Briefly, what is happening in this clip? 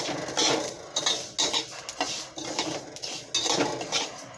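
Flat steel spatula stirring and scraping sesame seeds as they roast in a steel kadhai.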